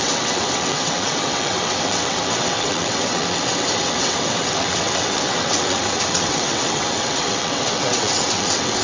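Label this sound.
ambient hum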